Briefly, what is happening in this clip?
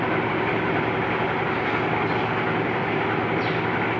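Metal lathe running steadily, turning a shaft supported in a steady rest for center drilling, with a continuous mechanical drone and a few faint, brief squeaks.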